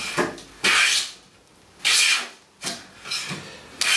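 Stanley No. 5½ jack plane taking shavings along the edge of a softwood 2x4 board: three quick hissing strokes, with fainter scrapes between them.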